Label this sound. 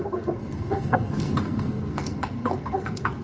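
chicken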